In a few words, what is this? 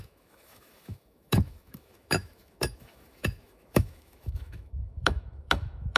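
wood chopping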